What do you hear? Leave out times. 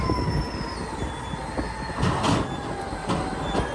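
A Caterpillar 992C wheel loader's V12 diesel engine runs under load with a steady low rumble and a thin, slowly wavering high whine while the raised bucket dumps dirt into a truck.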